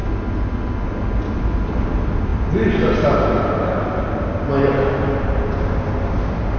Maribor, station hall - night time
Maribor, Slovenia